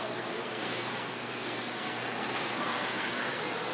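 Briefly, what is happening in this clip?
Steady background noise of an indoor swimming pool hall: an even wash of air handling and pool water.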